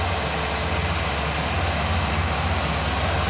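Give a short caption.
Two Massey Ferguson 385 tractors' four-cylinder diesel engines running steadily under heavy load, working together to pull a loaded sugarcane trailer.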